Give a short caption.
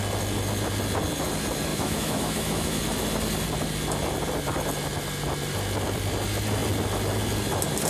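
Small motorcycle engine running along the road.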